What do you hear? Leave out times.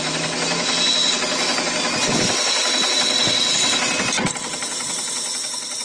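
Woodworking power tools running on wood, with the tool sound changing abruptly several times.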